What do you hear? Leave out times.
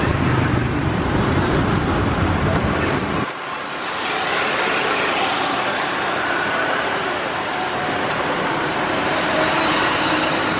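City street traffic heard from an open electric sightseeing cart: a steady din of motorbikes, cars and buses.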